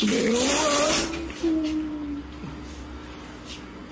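Crackling of the crispy, blistered skin of a freshly roasted lechon pork belly, a dense dry crackle for about the first second that fades as it goes on.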